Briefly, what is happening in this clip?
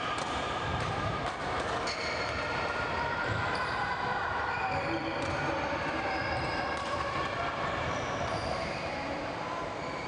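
Badminton hall sounds.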